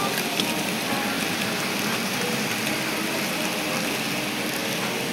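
N scale model freight cars rolling over the layout's track, a steady rattling hiss of many small wheels on rail.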